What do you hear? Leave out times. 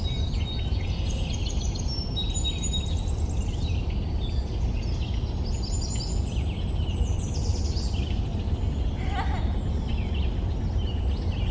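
Birds chirping and twittering over a steady low background hum.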